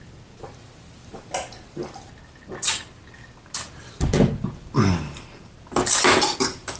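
A glass mug of iced drink being handled and set down on the table: sharp clinks of ice and glass, a short vocal exhale after the drink about halfway through, then a louder clatter of dishes near the end.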